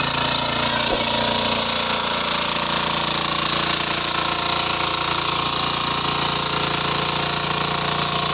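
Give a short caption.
Shrachi walk-behind power weeder's engine running steadily under load as the machine tills soil to form ginger beds.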